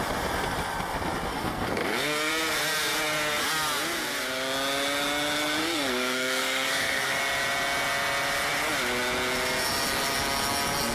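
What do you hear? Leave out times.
Yamaha RX-King 135cc two-stroke single-cylinder motorcycle engine accelerating hard through the gears, its buzzing note climbing in pitch and dropping back at each shift.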